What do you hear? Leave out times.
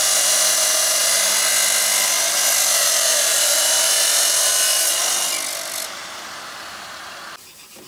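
Abrasive cut-off saw cutting through steel stock.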